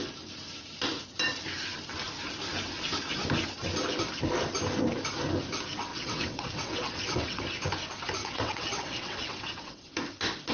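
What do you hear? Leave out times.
Metal spoon stirring a thick, wet dough in a porcelain bowl, with repeated scraping and clicking against the bowl's sides.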